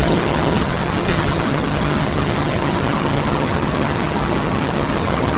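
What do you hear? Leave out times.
Whitewater rapids of a fast mountain river rushing and churning around an inflatable raft, a loud, steady roar of water.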